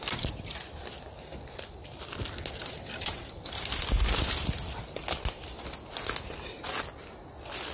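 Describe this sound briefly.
Footsteps crunching through dry leaf litter and pushing through undergrowth, with scattered sharp crackles.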